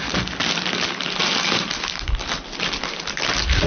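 Plastic zip-top bag crinkling and rustling as it is handled and opened and a plastic packet of fishing lures is pulled out, with sharper crackles about one and a half seconds in and near the end.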